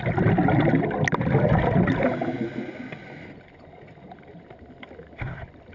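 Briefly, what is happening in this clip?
Scuba regulator breathing underwater.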